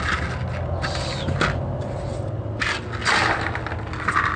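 Small handling sounds of BBs being loaded one at a time into an airsoft pistol's magazine: several short scrapes and rustles, with one sharp click about one and a half seconds in.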